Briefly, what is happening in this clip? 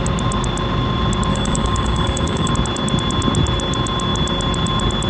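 Iwasaki's grass cicada (Mogannia minuta), Japan's smallest cicada, singing.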